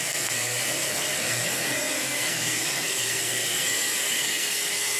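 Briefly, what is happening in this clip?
Syma S103 toy RC helicopter's small electric motors and spinning rotors, whining steadily in flight. The pitch rises and falls a little now and then.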